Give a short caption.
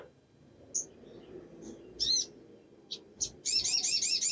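A female olive-backed sunbird (sogok ontong) calling in breeding condition, the call that draws males.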